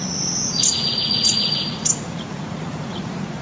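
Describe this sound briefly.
Bird chirps and calls: short high chirps and sharp ticks.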